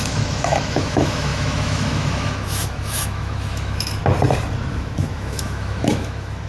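Aerosol cans and a plastic cap handled on a table: several sharp knocks as they are picked up and set down, with a brief hiss of rust-remover spray about two and a half seconds in, over a steady low background hum.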